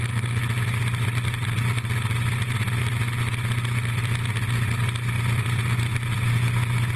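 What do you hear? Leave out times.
Norwood LM29 portable band sawmill running at a steady cutting speed, its engine holding an even, unchanging drone while the band blade saws lengthwise through a log.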